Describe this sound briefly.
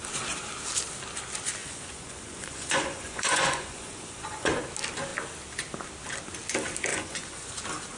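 Small metal parts of a 1960 Tonka pressed-steel toy truck clicking and clinking as a wheel and its hubcap are worked off the axle by hand.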